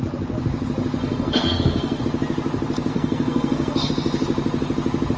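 A small engine idling steadily with an even, rapid pulse, plus a couple of brief high chirps.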